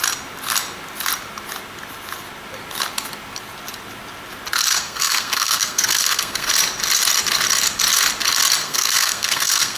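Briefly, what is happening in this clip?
White plastic gear cube puzzle turned by hand, its gear teeth clicking as the faces rotate.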